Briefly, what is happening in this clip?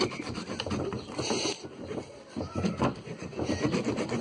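Saw blade of a pocket multitool cutting through a thin wooden branch.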